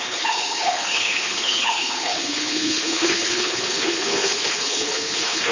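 Keihan 6000-series electric train pulling out and accelerating past, its motor whine rising steadily in pitch over a steady rushing noise.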